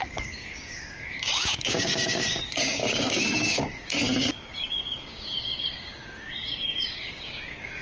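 Two sharp clicks as a battery is fitted to a Trend T18S cordless tool. Then the cordless driver runs in four short bursts with a fast rattling chatter, driving a screw into a wooden plaque. After that, small birds chirp against a faint outdoor background.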